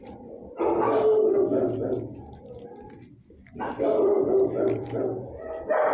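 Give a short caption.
Shelter dogs barking again and again, first in long overlapping runs.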